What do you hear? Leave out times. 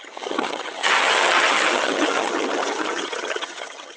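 Water being scooped out of a rock pothole and poured.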